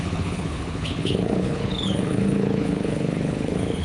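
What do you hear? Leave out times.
Motor scooter engines running one after another as the bikes wade through a flooded street, with water sloshing and splashing around their wheels.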